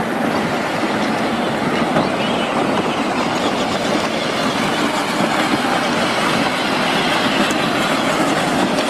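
Steady whirring and clatter of several battery-powered Power Wheels ride-on toy cars, their electric motors and plastic gearboxes running as they drive around.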